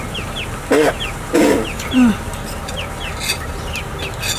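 Chicken clucking three short times about a second in, the last cluck dropping in pitch, over a steady run of faint, high, quick chirps.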